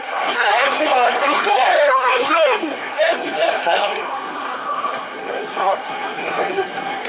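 Voices calling out and talking over one another, with one call held for about half a second around four and a half seconds in.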